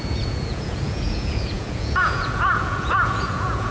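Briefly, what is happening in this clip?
A crow cawing.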